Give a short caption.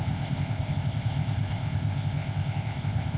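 New Holland 1545 combine harvester running under load while harvesting rice: its engine and threshing machinery make a loud, steady low drone that holds even throughout.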